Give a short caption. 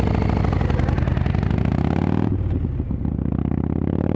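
Harley-Davidson Breakout's V-twin engine revving and pulling away through the gears, dropping in loudness with each shift as it goes.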